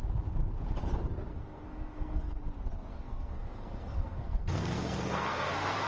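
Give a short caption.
Old Ford one-ton truck driving, heard from inside the cab as a steady low rumble.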